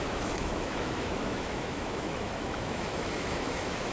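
Ocean surf breaking and washing up a sandy beach: a steady rush of foaming water close by.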